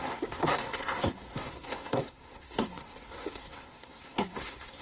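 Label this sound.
tool strikes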